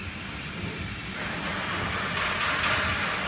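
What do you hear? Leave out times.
Fabric inspection machine running, its rollers winding cloth onto a roll with a steady mechanical rumble and hiss.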